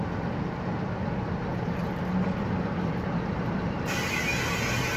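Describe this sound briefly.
A diesel-electric locomotive's engine running steadily as it hauls a container train slowly past.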